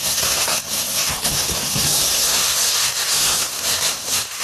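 Packaging wrapping rustling and crinkling in an irregular run of crackly rustles as a handbag is lifted out and unwrapped.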